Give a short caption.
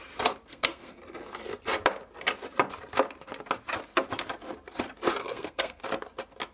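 Scissors cutting through a plastic milk bottle.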